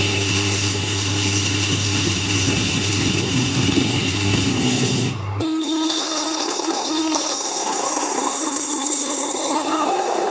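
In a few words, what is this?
wood lathe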